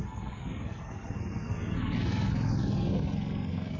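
Outdoor traffic noise: a road vehicle passing, swelling to its loudest between about two and three seconds in and then fading, over a steady low rumble.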